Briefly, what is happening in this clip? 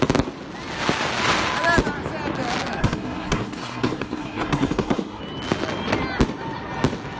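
Aerial fireworks display.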